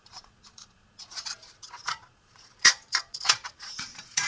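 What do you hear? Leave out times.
Tin snips cutting thin corrugated sheet metal: a run of short, sharp metallic snips at irregular intervals.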